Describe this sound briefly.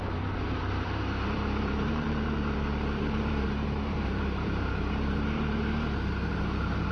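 ATV engine running steadily while riding a trail, its pitch wavering slightly up and down with small changes in throttle.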